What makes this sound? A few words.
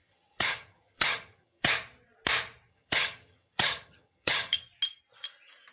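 hammer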